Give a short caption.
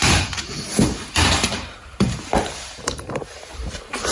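Handling noise from a phone and its small tripod being picked up and carried: a scatter of sharp knocks and thumps.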